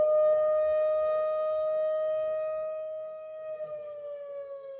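Fire station call siren sounding to summon volunteer firefighters: a single steady wailing tone held at one pitch, then winding down, falling in pitch and fading from about three seconds in.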